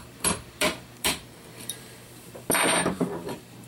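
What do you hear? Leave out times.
Small mallet tapping a pin punch to drive a pin out of an airsoft M4 lower receiver, freeing the fake bolt catch. There are about nine sharp taps in a quick, fairly even series.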